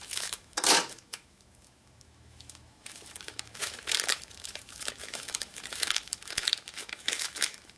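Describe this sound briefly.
Clear plastic bag of roller bearings crinkling and rustling as it is handled and worked open.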